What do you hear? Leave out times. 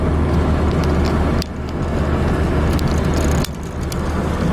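Car cabin while driving on the interstate: a steady low rumble of engine and road noise.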